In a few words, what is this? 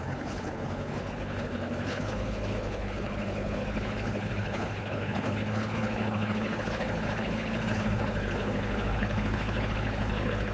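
truck engine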